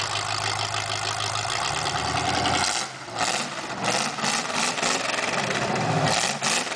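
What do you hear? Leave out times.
Demolition-derby car's engine running through open 4-into-1 header stacks that exit through the hood: a steady idle.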